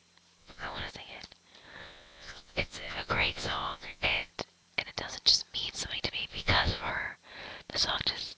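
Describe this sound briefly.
A person whispering, in short phrases with brief pauses between them, with a faint steady low hum underneath.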